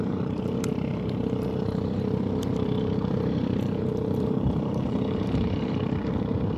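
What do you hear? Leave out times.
An engine running steadily with an even pitched hum.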